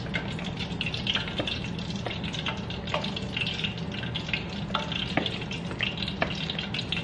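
Wooden spoon stirring and scraping churro dough in a mixing bowl as an egg is worked in, with short clicks and scrapes. Underneath, vegetable oil heating in a pan on the stove sizzles with a steady crackle, and a low hum runs throughout.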